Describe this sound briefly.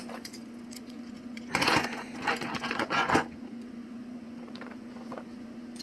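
Legacy Communicator wrist toy being handled and set down on a tabletop.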